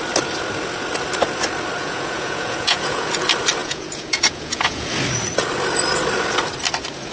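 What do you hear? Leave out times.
Steel parts and tools clinking and tapping on an aluminium scooter crankcase as it is handled and fitted together: scattered sharp metallic clicks.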